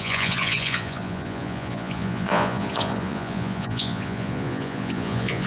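Water poured from a mug into cornflour in a metal pot for about the first second, then a silicone spatula stirring the cornflour-and-water slurry, with a few light knocks of the spatula against the pot, the sharpest about two and a half seconds in.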